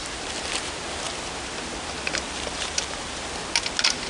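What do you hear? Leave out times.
Small wood and metal clicks and taps as a wooden folding bow saw is assembled, a metal pin pushed through the frame and the blade hooked on.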